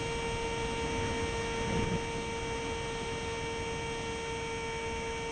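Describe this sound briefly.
Twin 55 mm electric ducted fans on an RC model plane whining, heard up close from on board.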